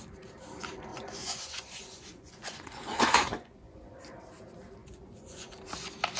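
A loose sheet of paper turned over by hand, a brief rustle about three seconds in, with faint handling noise and small clicks around it.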